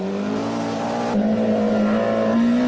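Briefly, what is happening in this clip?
Fiat Seicento hillclimb race car's engine revving hard, its pitch climbing through each gear and dropping sharply at every shift or lift for a corner, over and over across several passes.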